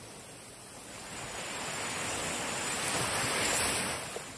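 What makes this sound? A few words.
ocean waves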